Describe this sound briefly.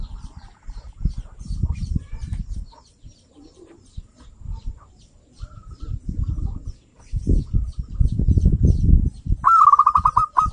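Zebra dove (perkutut) giving short trilled coo calls, four in all.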